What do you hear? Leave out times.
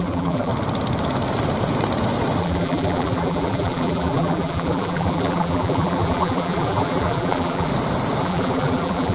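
Steady rushing noise of wind and sea waves in rain, with no distinct engine note.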